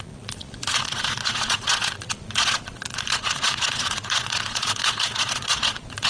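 A 3x3 Rubik's brand puzzle cube being turned rapidly by hand: quick, irregular runs of plastic clicks as the layers snap round, during the final last-layer moves of a speed solve.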